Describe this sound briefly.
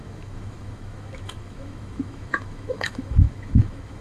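Close-miked eating of paratha with chicken curry: a few sharp wet mouth clicks spread through.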